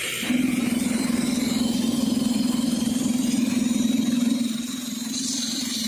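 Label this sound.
machine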